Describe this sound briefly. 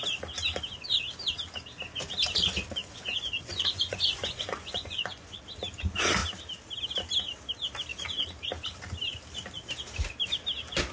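A brood of five-day-old Buff Orpington chicks peeping continuously, many short high chirps overlapping.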